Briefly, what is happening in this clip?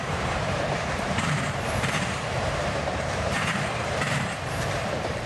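Freight cars rolling past close by: a steady loud rumble of steel wheels on rail, with irregular clacking as the wheels cross rail joints.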